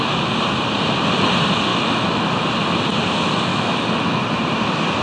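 Steady rush of wind and ocean surf on an outdoor camera microphone, with a faint steady high tone under it.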